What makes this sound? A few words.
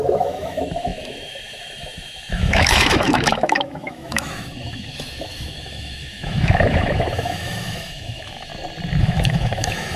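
underwater water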